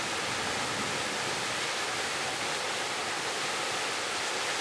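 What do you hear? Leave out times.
Waterfall: a steady rush of falling water, an even hiss that does not change.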